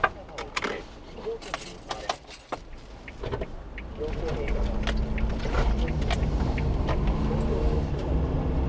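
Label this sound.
van engine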